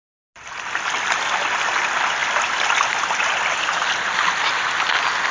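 Small rocky creek trickling and babbling over stones, starting about half a second in. A couple of sharp clicks sound near the end.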